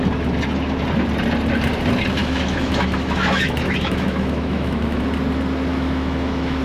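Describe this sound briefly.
Kubota SVL65-2 compact track loader's diesel engine running steadily.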